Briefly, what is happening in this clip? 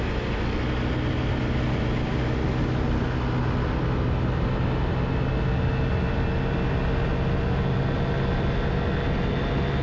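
Small motor scooter's engine running steadily at cruising speed, with loud wind rush over the microphone.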